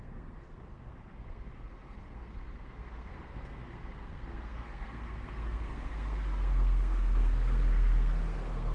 Soundscapes > Urban
OM-08 vs EM272 outdoor - OM-08 version
Outdoor mic comparison : Rycote OM-08 vs Clippy EM272 – EM272 version. For my friend Nico and all of you who might be interested, here is a microphone comparison between Rycote OM-08 and Micbooster Clippy EM272. This is the EM272 version, recorded from my balcony. One can hear a generic suburban atmosphere, with some cars passing by in the street, some people talking (kid and adults), and noises from the surroundings. Mics were placed about 36cm apart. Recorded with zoom H5Studio.
balcony, comparison, OM-08, outdoor, Rycote, street